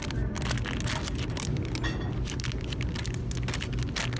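Plastic-bagged paper gift tags crinkling and rustling in a dense run of sharp crackles as a hand shuffles through them in a wire bin.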